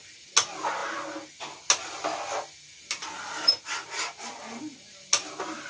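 A metal spoon stirring a thick mung bean and coconut milk stew in a pan, scraping through it with several sharp clinks against the pan.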